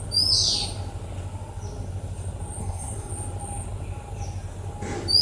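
Oriental magpie-robin calling: two loud whistled notes about five seconds apart, each sliding down in pitch.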